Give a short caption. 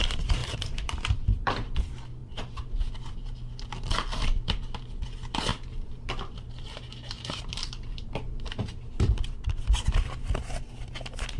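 Pokémon card booster packs being torn open and their foil wrappers crinkled: an irregular run of tearing, rustling and crackling.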